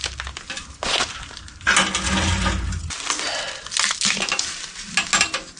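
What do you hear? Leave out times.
Dry pine cones, twigs and bark being handled and packed into the firebox of a small stainless steel tent wood stove: scattered crackles, rustles and light knocks against the metal.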